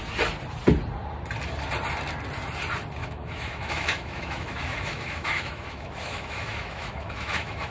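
Foam packing blocks and plastic wrap around a telescope pier being handled and shifted, with light rustling and one sharp knock about half a second in.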